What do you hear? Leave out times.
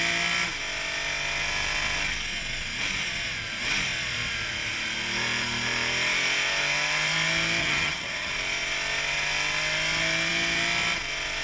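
Porsche Cayman race car engine under hard acceleration.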